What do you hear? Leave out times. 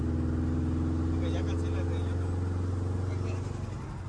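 Subaru WRX's turbocharged flat-four engine heard from inside the cabin while driving.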